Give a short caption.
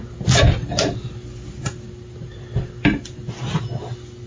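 Irregular small metal clicks and knocks as the barrel of a semi-automatic Marauder air rifle is handled and fitted back into the gun.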